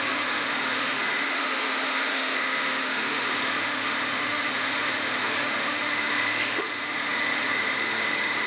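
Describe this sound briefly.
Chevrolet 4.1 L inline-six engine running steadily on wood gas from a gasifier and driving an alternator. Its speed wavers slightly a few times.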